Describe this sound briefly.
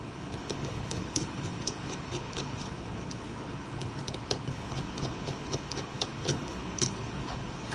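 Clicks and clatter of small hand tools and fingers against an opened smartphone's plastic frame.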